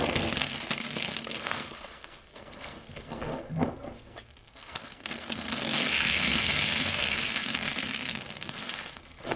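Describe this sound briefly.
Soaked car wash sponges squeezed by hand in soapy water.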